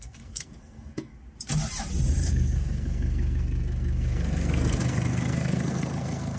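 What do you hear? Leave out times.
An old van's engine is started with the ignition key. There are a few light clicks.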